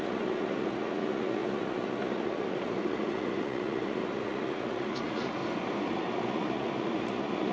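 Steady mechanical background hum, with a couple of faint ticks about five and a half seconds in.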